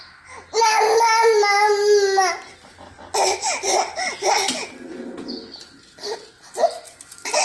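A baby babbling: one long drawn-out vocal sound of about two seconds, then short broken laughing sounds, and another babble starting near the end.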